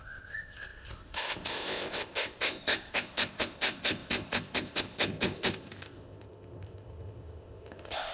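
Milwaukee Fuel brushless cordless drill-driver driving screws through a lock faceplate into the wooden edge of a door: a fast, even pulsing of about five beats a second for around four and a half seconds, then a second shorter run of the driver near the end, its whine rising as it starts.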